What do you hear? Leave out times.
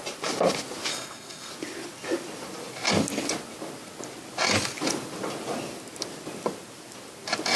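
Hand chisels paring wood out of a carved letter's recess.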